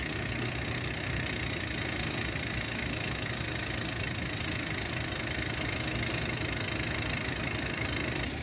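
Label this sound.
diesel locomotive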